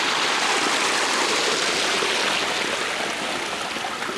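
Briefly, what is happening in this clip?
Running water rushing steadily.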